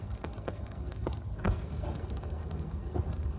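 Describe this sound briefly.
Fireworks going off: a series of irregular bangs and pops.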